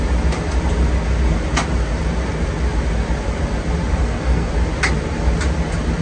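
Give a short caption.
Passenger lift car in motion: a steady low hum and rumble, with a handful of sharp clicks and rattles.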